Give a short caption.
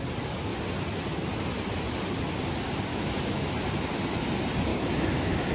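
Waterfall.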